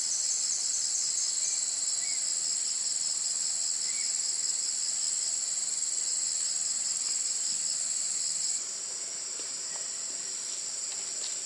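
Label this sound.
insects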